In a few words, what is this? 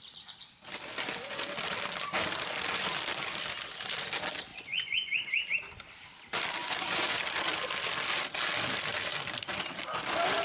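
plastic bag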